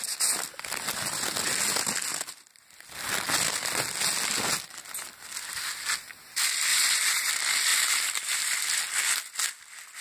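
Crinkly gift wrapping rustling and crackling as it is handled and pulled open close to the microphone, with brief pauses about three seconds in and again near the end.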